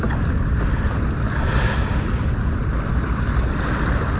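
Wind buffeting the microphone in a steady low rumble, over the soft wash of small waves around a drifting kayak.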